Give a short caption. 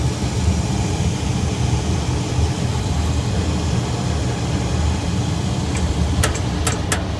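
Gas furnace burners running.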